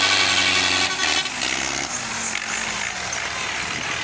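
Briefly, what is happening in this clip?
Several diesel tractor engines, Belarus 510s among them, running hard together under heavy load as a chain of tractors tries to pull a stuck, loaded trolley.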